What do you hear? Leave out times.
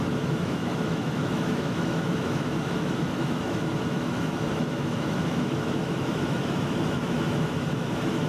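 Steady cabin noise of a Boeing 737-900 airliner in flight, heard from a window seat: the even drone of its CFM56 jet engines and the airflow over the fuselage, with a steady hum running through it.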